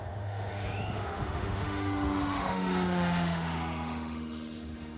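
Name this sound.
airplane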